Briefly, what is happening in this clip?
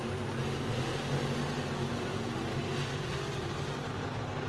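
A field of dirt-track crate late model race cars with crate V8 engines, running at racing speed around the oval. The pack's engine noise is steady and loud, swelling and easing several times as the cars come round and pass.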